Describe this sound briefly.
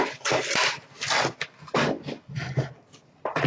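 Handling noise: irregular rustles, taps and scrapes of cardboard card boxes and plastic card cases being moved about and put away, in quick uneven bursts with short gaps between.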